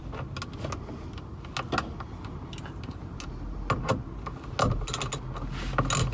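Small metal Torx bit and driver clicking and rattling as the bottom screw in the back of the steering wheel is fitted and hand-tightened. A few faint clicks at first, then quick runs of sharp clicks about four and a half seconds in and again near the end.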